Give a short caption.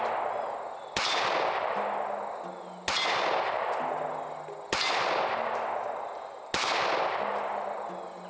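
Springfield Hellcat 9mm micro pistol fired in slow, steady fire.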